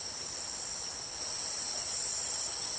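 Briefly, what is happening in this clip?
Insects trilling in a steady, high-pitched chorus that holds level throughout without a break.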